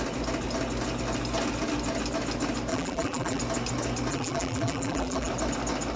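Bunnell jet ventilator pulsing rapidly at its set rate of 420 breaths a minute, about seven quick puffs a second, over a steady low hum.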